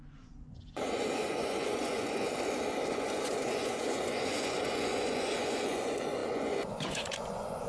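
A steady, loud rushing noise begins suddenly about a second in, over charcoal burning in a grill. Near the end it drops away, and a few crisp clicks follow as a knife cuts an onion on a plastic plate.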